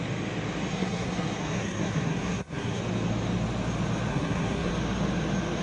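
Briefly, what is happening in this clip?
Twin-engine jet airliner's engines running as it taxis.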